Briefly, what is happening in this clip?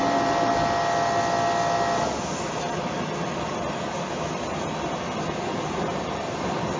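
Homemade micro jet propane burner running on a high-velocity air jet, a steady rush of air and flame with a whistling tone.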